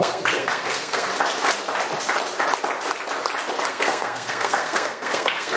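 Audience applauding: a dense run of many hand claps that breaks out all at once.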